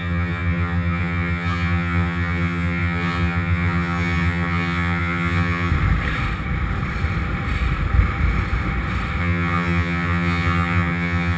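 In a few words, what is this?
wind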